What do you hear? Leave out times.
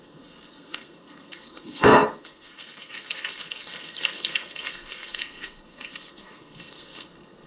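Metal cookie scoop knocking and scraping against a ceramic mixing bowl while scooping stiff chocolate cookie dough: several sharp knocks.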